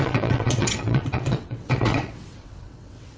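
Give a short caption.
Angle grinder parts and hand tools being handled and set down on a workbench during disassembly.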